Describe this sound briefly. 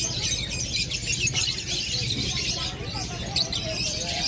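A dense, high, continuous chorus of many caged birds chirping and chattering at once, lovebirds among them.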